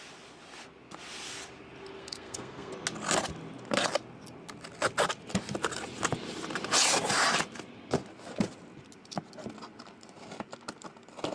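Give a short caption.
A cardboard shipping case being opened and its shrink-wrapped Tier One baseball card boxes taken out and stacked.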